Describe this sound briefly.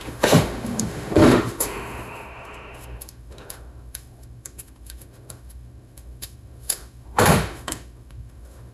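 Metal clicks and clatter from piston rings and ring expander pliers being handled while rings are fitted onto a Ford 289 piston.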